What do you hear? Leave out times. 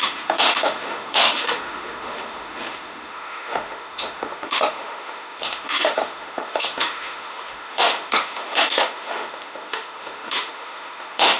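Metal tyre levers clinking and scraping against a Yamaha Jog Poche scooter wheel rim as the tyre bead is pried over the rim by hand. The clacks come irregularly, a few at a time with short pauses between.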